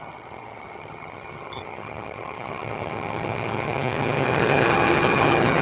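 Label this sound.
freight train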